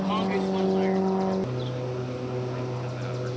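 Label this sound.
RC truck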